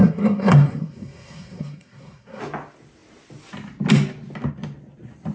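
Plastic knocks and clunks as a bolt-on wheel bracket is pushed against and slotted onto the base of an EcoFlow Glacier portable fridge-freezer's housing: a few quick knocks at the start and a sharper single clunk about three and a half seconds in.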